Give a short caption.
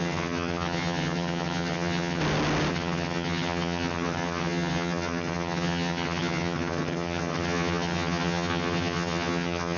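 A model Super Cub airplane's motor and propeller hum at a steady pitch that steps up and down several times with the throttle, under a constant hiss of wind over the onboard camera microphone.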